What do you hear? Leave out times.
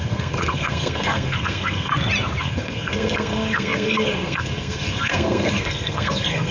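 Penned live chickens clucking.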